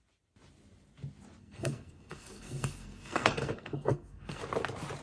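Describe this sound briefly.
Handling noises: irregular knocks and thunks mixed with crinkling and rustling, as objects are picked up, set down and moved about.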